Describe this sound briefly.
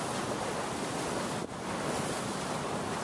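Steady rush of wind buffeting the microphone over choppy water sloshing around a moving boat.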